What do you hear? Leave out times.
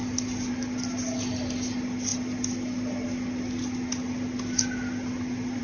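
A steady low electrical hum, with a few faint scattered ticks and taps.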